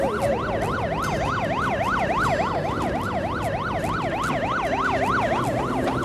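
Police car siren in a fast yelp, its pitch sweeping up and down about three times a second. It begins with a short, narrow warble and widens into full sweeps about half a second in.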